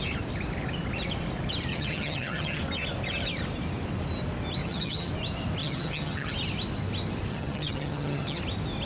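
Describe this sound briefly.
Morning birdsong: many small birds chirping and trilling at once in quick overlapping calls, over a steady low background hum.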